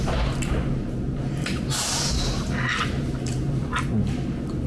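A breath or sniff close to the microphone about two seconds in, with a few light clicks scattered around it, over a low steady hum.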